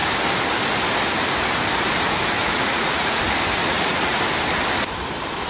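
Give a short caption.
A steady rushing noise with no breaks.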